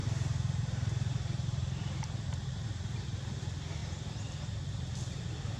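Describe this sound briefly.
Low, steady hum of a vehicle engine running, fading gradually as it dies away.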